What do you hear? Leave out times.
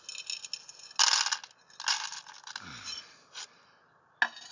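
A red plastic cat-food bowl scraped about on a concrete floor and dry kibble shaken out of a jar into it.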